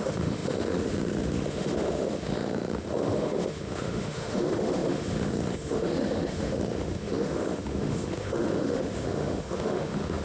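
Calico kitten purring close up while being stroked, the purr swelling and fading about once a second with her breaths.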